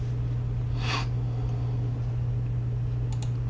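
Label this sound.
computer mouse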